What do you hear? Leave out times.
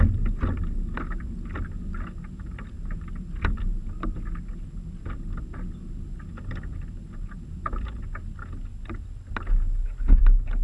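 Water splashing and slapping against the hulls of a Mini40 radio-controlled model trimaran under sail, heard close up from the onboard camera: dense irregular splashes over a steady low rumble.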